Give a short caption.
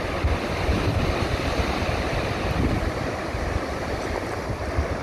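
Ocean surf washing against the shore below a cliff, with wind buffeting the microphone in uneven low gusts.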